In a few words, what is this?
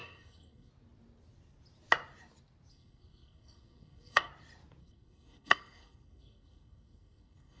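knife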